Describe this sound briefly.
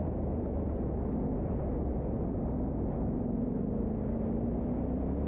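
Yamaha Ténéré 700's parallel-twin engine running under way, its pitch rising and falling with the throttle.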